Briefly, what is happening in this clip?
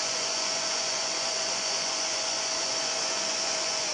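ATC 600 W bagless vacuum cleaner running.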